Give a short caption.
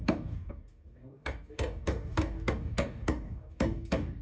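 A claw hammer swung overhead strikes, fastening metal conduit straps to wooden ceiling joists.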